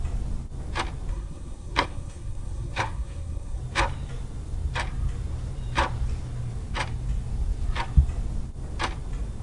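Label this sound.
clock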